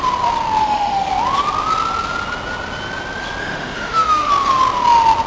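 A siren wailing: a single tone that slides slowly down, rises again over about two seconds, holds, and falls once more near the end.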